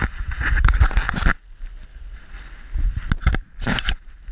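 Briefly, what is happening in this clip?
Rubbing, scraping and knocking of a GoPro camera being handled and fitted against a player's gear.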